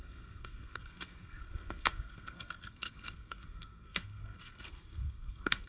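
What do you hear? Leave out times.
Irregular sharp clicks and light metallic taps of hand tools and parts being handled while an air suspension strut is taken apart, over a low steady hum.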